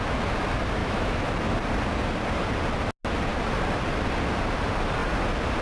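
Steady rush of a large waterfall in full flood, heavy in the low end, heard from a distance. The sound drops out completely for a moment about three seconds in.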